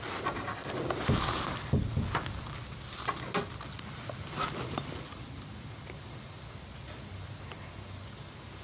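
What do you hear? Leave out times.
A few faint knocks and light clicks as a wooden barn-style door on strap hinges is swung open, over a steady high hiss.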